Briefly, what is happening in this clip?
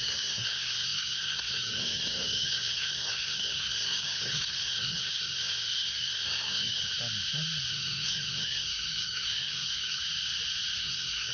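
Steady, high-pitched drone of an insect chorus that never lets up.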